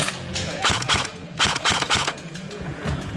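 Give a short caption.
Airsoft rifle firing in several rapid bursts of shots.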